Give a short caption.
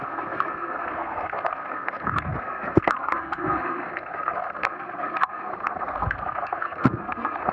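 Underwater water noise heard through a camera's waterproof housing: a steady muffled rushing, with scattered sharp clicks and a few brief low thumps.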